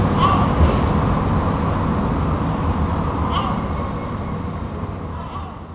PUHU Otel, Kadıköy, İstanbul, Turkey - 922 AB sunday morning atmosphere
Sunday morning atmosphere recorded from a window of a hotel room (2nd floor).
AB stereo recording made from internal mics of Tascam DR 100 MK III.